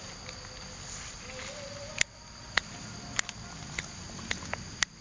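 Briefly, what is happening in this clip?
Young Siamese game chicken scratching and pecking in dry straw and litter.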